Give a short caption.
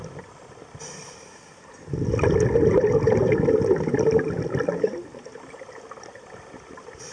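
Scuba regulator breathing heard underwater.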